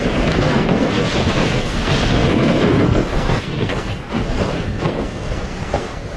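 Wind rushing over the microphone as a snowboard slides downhill, its base and edges hissing and scraping through tracked, chopped-up snow.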